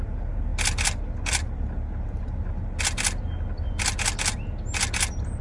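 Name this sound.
camera shutter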